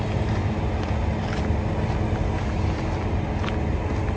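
Semi-truck diesel engine idling: a steady low rumble with a faint hum, and a couple of faint clicks.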